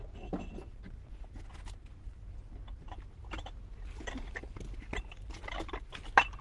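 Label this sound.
wooden door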